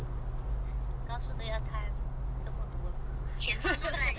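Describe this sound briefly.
A woman talking over the steady low drone of road and engine noise inside a car cabin at highway speed.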